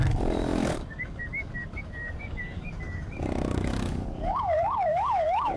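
A siren sweeping rapidly up and down, about three times a second, for over a second near the end, over loud road and wind noise from a moving motorcycle.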